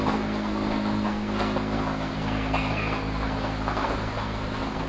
Woody House, 埔里鎮桃米里 - Rainy Day
Rainy Day, Frog chirping, Inside the restaurant